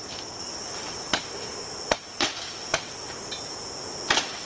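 About six sharp, separate chops of a machete cutting into cane and bamboo stalks, a couple of them in quick succession near the end. Under them runs a steady high-pitched drone of jungle insects.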